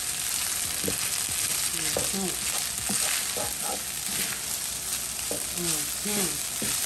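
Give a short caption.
Rice sizzling as it fries in oil in a hot frying pan, stirred and tossed with a wooden spoon that scrapes and knocks against the pan now and then.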